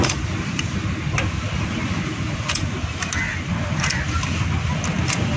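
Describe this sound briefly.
Scattered light metal clicks and taps of tools on a Toyota Corolla engine's rocker arms as a valve tappet clearance is set, over a steady low rumble of passing traffic.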